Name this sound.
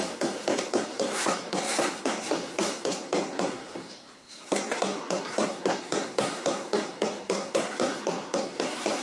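hammer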